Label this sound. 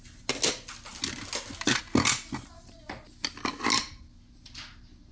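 coasters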